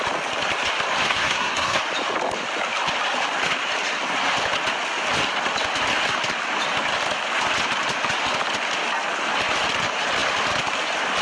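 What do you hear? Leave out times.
Heavy rain and wind from a severe thunderstorm: a steady, loud rushing hiss with fine crackling all through.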